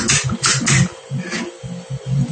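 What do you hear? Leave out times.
Wind-up plastic rocking toy running.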